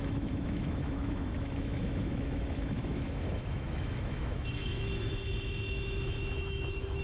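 Steady wind rush and running noise of a motorcycle at highway speed. About halfway through, a horn sounds one steady note for about three seconds as a car cuts into the lane ahead.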